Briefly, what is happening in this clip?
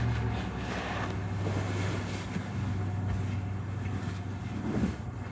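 Fabric blankets rustling and flapping as they are lifted and spread on the floor.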